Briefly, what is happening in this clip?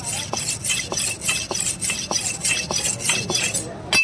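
A broad-bladed knife being sharpened on a flat stone block.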